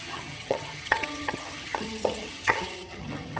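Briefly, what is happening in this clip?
Minced garlic sizzling in hot oil in a wok, with a steady hiss. A wooden spatula stirs it, knocking sharply against the pan several times.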